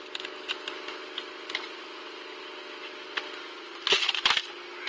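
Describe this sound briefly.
A screw-cone log splitter driven off a car's wheel hub boring into a log, which cracks and splinters again and again over a steady low hum from the turning drive.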